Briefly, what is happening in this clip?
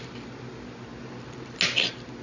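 A metal spoon clinking against a ceramic plate while cutting into a boiled egg.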